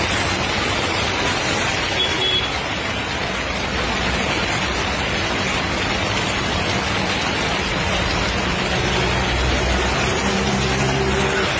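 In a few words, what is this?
rain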